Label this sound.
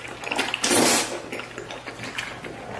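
eating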